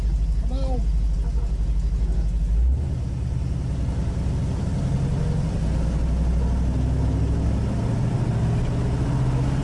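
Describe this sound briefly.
1967 Chevy II Nova wagon's engine heard from inside the cabin, idling low and steady.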